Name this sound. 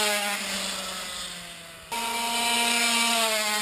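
moped engine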